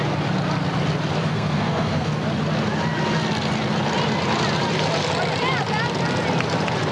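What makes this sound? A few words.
race car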